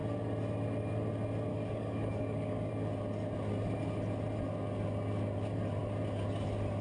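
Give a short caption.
Case IH 5230 tractor's diesel engine running steadily under load while pulling a field cultivator through the soil.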